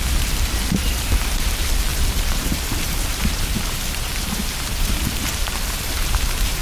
Morasko Nature Reserve, path crossing - anthill
intense rustle of a very active anthill. a morphing bed of ants covering a patch of about two meters. I picked up the sound of it already about 20-15 meters away. at first i thought it's a small rustling stream or a tree with shriveled leaves o that it is begging to rain to find this huge, bustling anthill only then. the recorder placed on two logs, very close to the ground. ants climbing the windscreen.
Suchy Las, Poland